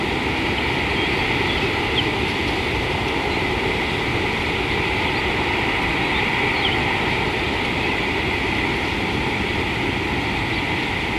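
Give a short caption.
Steady natural outdoor ambience: an even rushing hiss with a constant higher band, and a few faint short high chirps here and there.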